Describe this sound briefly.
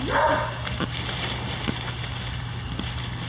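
A hand digging tool scraping and ticking through loose soil.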